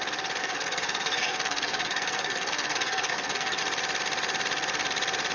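Super 8 film projector running: a rapid, even mechanical clatter of the film advancing, over a steady motor hum.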